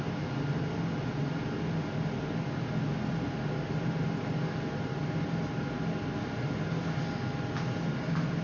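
SkyfireCNC SVM1-VMC vertical mill running with a steady hum. Near the end comes a sharp click, then a low thump, after which the hum drops to a lower level.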